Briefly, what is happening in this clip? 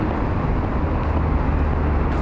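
City street traffic noise: a steady hum of passing vehicles.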